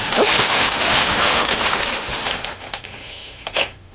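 Brown packing paper crinkling and rustling as it is unwrapped from a knife in its sheath. The rustling stops a little past halfway, leaving a few short clicks.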